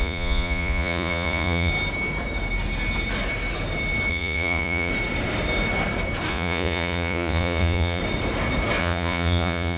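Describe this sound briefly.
Coal hopper cars of a freight train rolling past, their steel wheels squealing on the rail: one steady high-pitched squeal with wavering higher squeals over the rumble of the cars.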